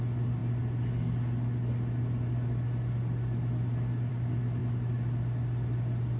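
A steady low hum with a faint even hiss, unchanging throughout.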